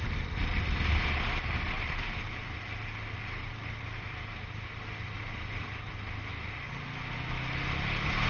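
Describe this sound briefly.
Motorcycle riding at road speed: wind rushing over the microphone with the engine running underneath.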